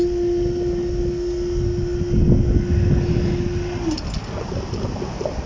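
Level-crossing barrier mechanism humming in one steady tone as the barrier booms rise, stopping about three and a half seconds in once they are up, with wind rumbling on the microphone.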